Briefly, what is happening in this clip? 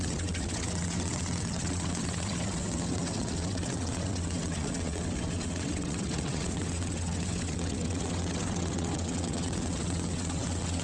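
Several Harley-Davidson V-twin motorcycle engines running at low speed as the bikes roll slowly past one after another, making a steady, dense low drone.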